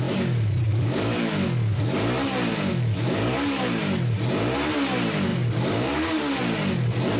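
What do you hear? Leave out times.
Suzuki Inazuma 250's parallel-twin engine idles.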